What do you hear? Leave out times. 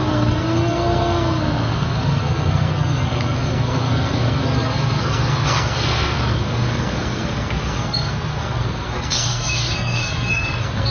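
Fire trucks' diesel engines running at the roadside.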